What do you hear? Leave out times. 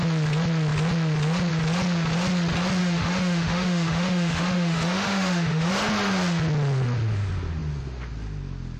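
VW Scirocco's 1.8-litre JH four-cylinder revved through a Remus sport exhaust with a Group A pipe, heard at the tailpipe.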